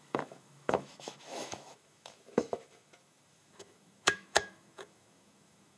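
A portable heater's control knob being turned by hand, giving two sharp clicks in quick succession with a brief metallic ring. They come after a few scattered soft clicks and knocks, and are followed by a faint steady background.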